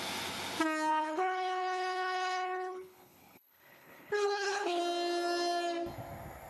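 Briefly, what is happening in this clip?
Two-tone horns of British diesel multiple-unit trains, including a Class 150 Sprinter and Class 185 units, sounding a series of short blasts that step between a higher and a lower note. Between the blasts comes the rumble of a train running through the station.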